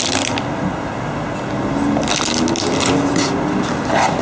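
Plastic bag crinkling around a bagged USB cable, then a cardboard box being handled, in a few short rustles with light knocks.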